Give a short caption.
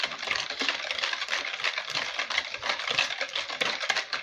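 Wire whisk beating eggs and sugar in a plastic bowl.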